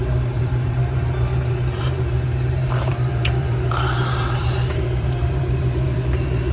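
Toyota Land Cruiser's engine running with a steady low rumble, heard from inside the vehicle, with a few light knocks and a brief rattle around the middle.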